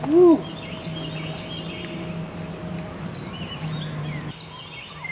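Outdoor ambience by a pond: birds singing faintly in the background over a steady low hum. Just after the start comes one short, loud low call that rises and then falls in pitch.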